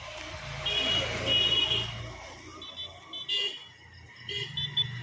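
A motor vehicle running past on the street with a low engine hum, sounding a run of short, high beeping horn toots in several quick bursts.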